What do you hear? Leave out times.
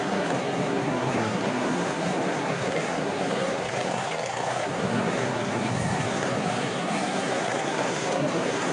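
Several demolition-derby car engines revving at once, their pitches rising and falling over one another in a continuous loud din.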